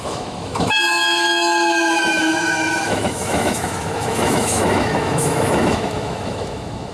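KiHa 189 series diesel limited express train sounding its multi-tone horn for about two seconds, a little over half a second in, its pitch sagging slightly as it nears. It then rushes close past with the clatter of wheels over rail joints, which fades away near the end.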